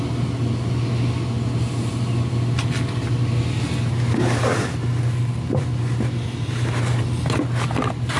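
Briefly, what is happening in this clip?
Steady low machinery hum throughout.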